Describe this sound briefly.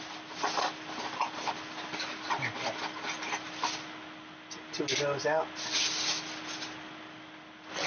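Small household items being rummaged through and put down: rustling, crinkling and light knocks and clicks.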